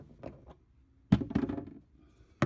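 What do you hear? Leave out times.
Metal pry tool working plastic push-button trim fasteners loose from a vehicle's cargo-area trim panel: a series of sharp plastic clicks, snaps and scrapes.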